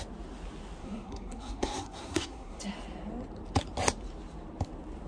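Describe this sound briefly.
Utility knife blade cutting and scraping through packing tape and cardboard on a shipping box, in irregular scrapes and sharp clicks.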